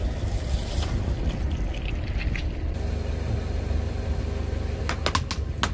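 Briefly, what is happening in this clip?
A car's engine running with a steady low rumble as its tyre rolls over and bursts plastic bags filled with water beads, with scattered sharp pops and cracks and the wet sound of squashed water and beads.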